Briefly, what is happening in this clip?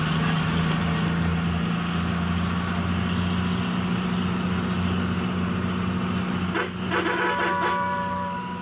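Truck engine running under load, heard from inside the cab.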